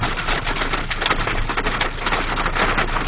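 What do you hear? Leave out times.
Hail and heavy rain pelting a parked car.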